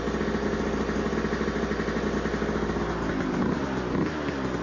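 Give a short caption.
Yamaha YZ125 two-stroke dirt bike engine running just after a kick start. It idles steadily.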